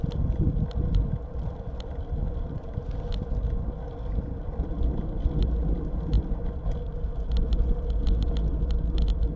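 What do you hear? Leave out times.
Wind buffeting the microphone of a handlebar-mounted camera on a moving road bicycle, a heavy steady rumble with tyre and road noise, and many small irregular clicks and rattles from the bike.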